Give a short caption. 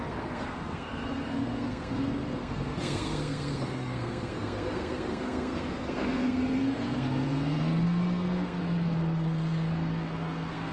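Alexander Dennis Dart SLF single-deck diesel bus pulling away amid street traffic.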